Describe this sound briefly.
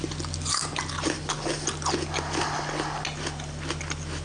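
A bite taken out of a crisp pear.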